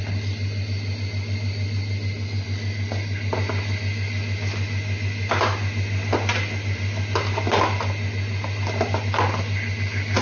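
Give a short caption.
Stainless steel pot of cut onion and garlic on the stove, with scattered clicks and light metallic knocks from the pot over a steady low hum. A few knocks ring briefly.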